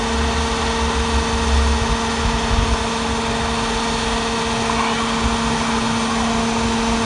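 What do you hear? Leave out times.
Steady electrical hum at two fixed pitches, one low and one higher.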